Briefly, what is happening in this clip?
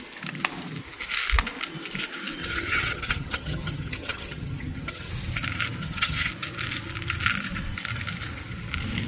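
Two cats chewing dry kibble close up: irregular crunching clicks as they eat.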